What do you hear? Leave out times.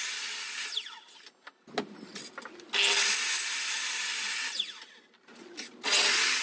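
Electric mitre saw cutting pine battens.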